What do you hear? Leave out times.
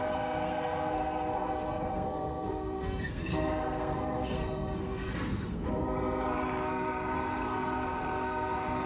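Diesel locomotive's air horn sounding a steady chord in three blasts.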